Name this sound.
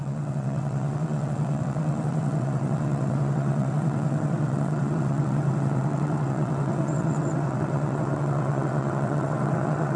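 diesel locomotive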